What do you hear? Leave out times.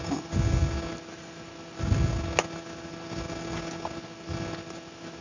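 Hands working a nylon gill net on a concrete floor while fish are picked out of it.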